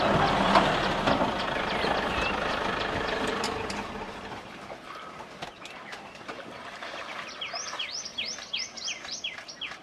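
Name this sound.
engine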